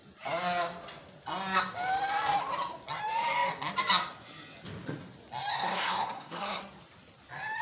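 White domestic geese honking: a series of about five drawn-out honks, each around a second long, with short pauses between them.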